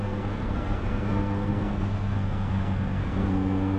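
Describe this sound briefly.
Kawasaki Z900's 948 cc inline-four engine heard from the rider's seat. It runs steadily.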